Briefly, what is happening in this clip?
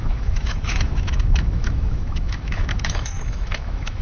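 Light metallic clinks and jingles from a metal tent pole and its fittings as it is set into a canvas tent's peak.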